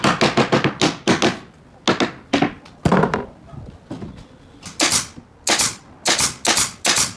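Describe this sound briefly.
Pneumatic nail gun firing nails into pallet wood.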